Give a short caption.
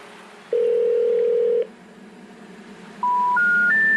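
Telephone call tones.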